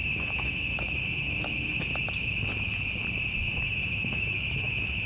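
A chorus of cicadas singing: one steady, high-pitched buzz that holds without a break.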